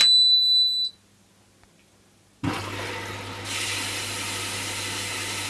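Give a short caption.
Hotpoint washing machine starting a cycle.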